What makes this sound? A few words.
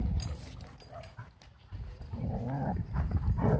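dogs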